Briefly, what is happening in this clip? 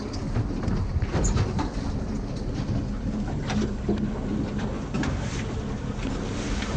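Steady low mechanical hum aboard a fishing boat, with wind rumbling on the microphone and several scattered knocks and clatters on deck.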